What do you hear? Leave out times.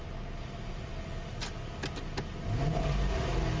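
Car engine heard from inside the cabin, idling.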